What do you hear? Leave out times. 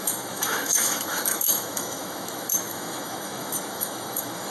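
Metal tags on an adult Siberian husky's collar clinking lightly.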